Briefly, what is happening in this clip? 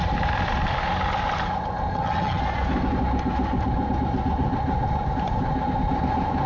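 Double Eagle E579 RC bulldozer running, a steady mechanical engine-like drone with a held whine.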